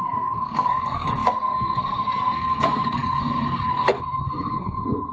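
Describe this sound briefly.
Motorcycle engines idling while stopped in traffic, with a steady high-pitched whine running through.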